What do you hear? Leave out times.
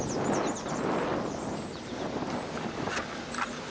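Ikarus bus diesel engine running as the bus manoeuvres and drives off, with a few short air hisses.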